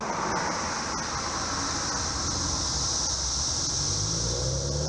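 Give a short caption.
A steady high-pitched drone of a periodical cicada chorus, with traffic noise underneath.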